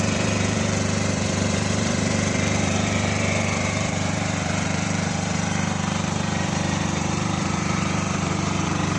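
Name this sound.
diesel generator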